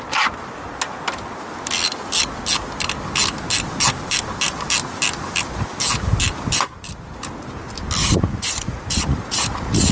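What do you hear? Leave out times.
Socket ratchet clicking as it turns a bolt holding a new ignition coil pack.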